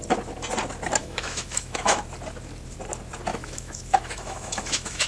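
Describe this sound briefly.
Small clicks, taps and scrapes of parts being fitted by hand: a bolt and the metal thickness-setting crank handle going onto a DeWalt DW735 thickness planer.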